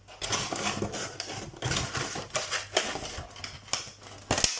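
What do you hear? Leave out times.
Clear plastic packaging of a trading-card box being handled.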